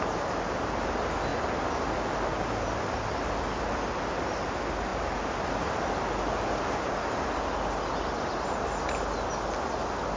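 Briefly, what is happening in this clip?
Steady outdoor ambience: an even, soft wash of noise with no distinct events.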